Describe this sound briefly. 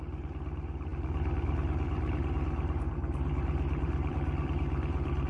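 Car engine heard at the exhaust tip.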